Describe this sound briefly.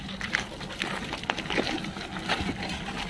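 Footsteps and dogs' paws crunching and scuffing over loose stones, a string of irregular short clicks and scrapes.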